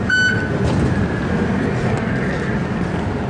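MRT fare gate card reader giving one short, high beep as a card is tapped, followed about half a second later by a sharp knock from the gate. A steady concourse hum runs underneath.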